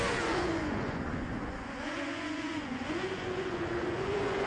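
Eachine Tyro 129 FPV racing quadcopter's motors and propellers whining over a rush of wind noise. The pitch drops as the throttle is eased off about half a second in, then climbs back up in steps over the last couple of seconds.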